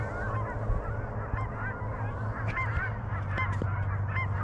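A flock of geese honking, many calls overlapping, over a steady low hum.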